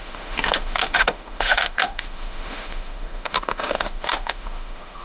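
A series of sharp metallic clicks and clinks in loose clusters, some in quick pairs, the loudest a little past four seconds in: handling sounds of metal gear.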